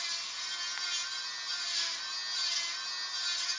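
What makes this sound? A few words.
nail drill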